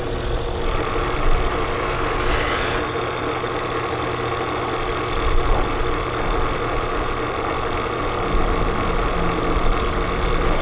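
250 PSI misting pump running steadily with a hum, a hiss joining about half a second in.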